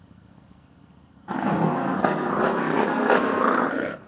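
Harley-Davidson Road King's V-twin engine, faint at first, then loud from about one and a half seconds in as the bike pulls away, dropping back down shortly before the end.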